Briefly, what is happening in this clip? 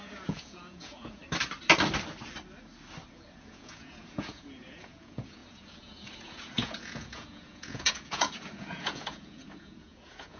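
Scattered clicks and knocks of a plastic washer fluid reservoir and a marker being handled against the truck's inner fender.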